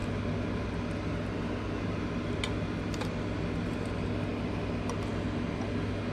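Steady low hum of a running fan. A few faint light clicks come as the thermostat is worked into its housing.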